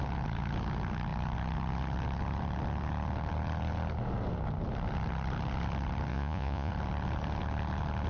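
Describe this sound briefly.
Harley-Davidson Road Glide's V-twin running loud and steady under way at road speed. The engine pitch slowly rises and falls, with a few brief breaks as the throttle changes.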